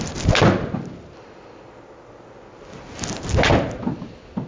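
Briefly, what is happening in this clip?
Golf iron swung in an indoor simulator bay.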